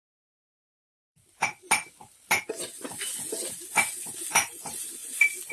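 A flat metal spatula scraping and clinking against a steel wok while stir-frying. The strikes ring with a clear metallic tone, about two a second, and begin after about a second and a half of silence.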